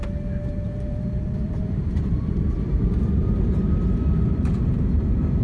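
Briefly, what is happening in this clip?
Jet airliner's engines heard from inside the cabin during the takeoff run.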